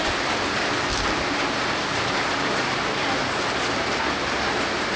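Steady rain falling and splashing on surfaces: an even hiss flecked with scattered drop hits.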